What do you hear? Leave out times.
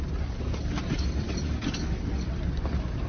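A car driving slowly over a dirt ground, heard from inside the cabin: a steady low rumble of engine and tyres.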